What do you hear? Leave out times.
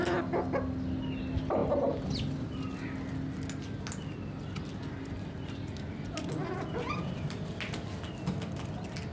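Birds calling around house crows pecking grain off a concrete floor. Short high chirps repeat throughout, with scattered sharp clicks.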